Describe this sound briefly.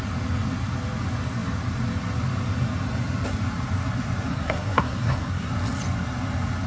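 A steady low rumble, with a few faint clicks of a utensil against a glass baking dish as cooked penne is stirred into baked feta and cherry tomatoes.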